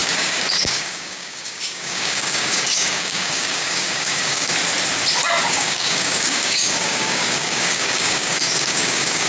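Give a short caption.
Steady rain falling on a paved courtyard.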